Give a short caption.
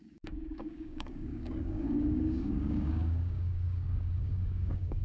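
Outboard motor driving a small fishing boat up to speed. The engine noise grows and settles into a loud, steady low running.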